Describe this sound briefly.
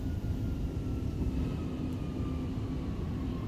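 Dubai Metro train heard from inside the car: a steady low rumble as it slows into a station.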